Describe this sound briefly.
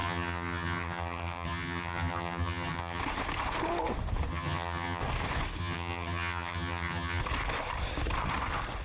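Mountain bike descending a rocky dirt trail: steady wind rumble on the camera microphone, with the crunch of tyres on loose gravel and many clicks and knocks as the bike rattles over stones.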